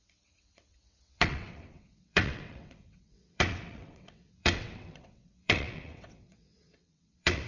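Six sharp hammer blows on a steel punch, about a second apart with a longer gap before the last, each ringing briefly. They are bending the lock-tab washer over the front hub bearing lock nut of a Range Rover Classic.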